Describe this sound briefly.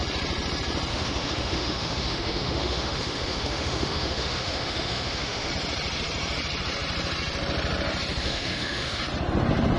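Homemade circular sawmill ripping a large sengon log: the engine running steadily under the whir of the big blade cutting through the wood.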